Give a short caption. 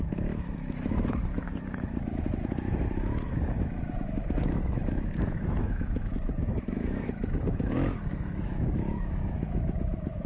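Trials motorcycle engine running at low speed with repeated blips of the throttle, the revs rising and falling several times, with knocks and clatter as the bike picks its way over rough ground.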